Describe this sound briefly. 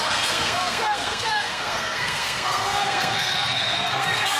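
A live basketball game in a large gym: a basketball dribbled and bouncing on the hardwood court, with the voices of players and spectators throughout.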